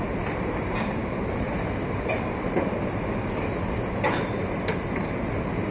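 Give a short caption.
Vehicle assembly plant noise in three cuts.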